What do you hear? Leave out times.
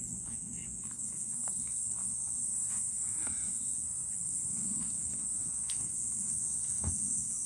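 A steady, high-pitched insect chorus trilling without a break, with a few faint clicks and knocks scattered through it.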